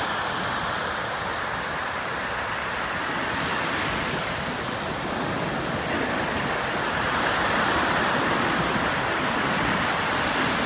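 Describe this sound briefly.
Ocean surf breaking and washing up the beach.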